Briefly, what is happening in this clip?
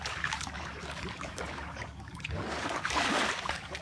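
Elephants splashing and sloshing about in a muddy pool, with many short splashes over a steady wash of water.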